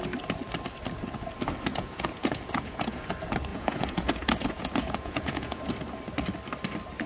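Horse hoofbeats on stony, gravelly ground, quick and irregular.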